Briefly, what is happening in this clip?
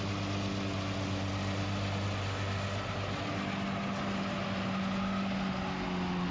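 Diesel engine of a John Deere tractor running steadily under load as it pulls a New Holland mower-conditioner mowing alfalfa.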